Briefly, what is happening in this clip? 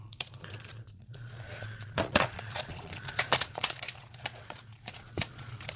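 Plastic wrap being crinkled and torn off a cardboard trading-card hanger box, in irregular scratchy tearing strokes and crackles, with the cardboard box being handled and opened.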